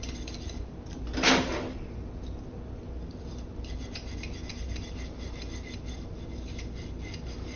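Snake cleaning brush being worked through the brass tubing of a trumpet's third valve slide, the cable and brush scraping and rattling inside the metal in many small quick scrapes, with one louder clank about one and a half seconds in.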